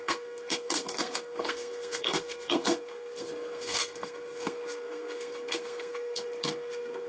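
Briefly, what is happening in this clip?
Thin wooden boards clacking and knocking as they are handled and set down on a wooden tabletop.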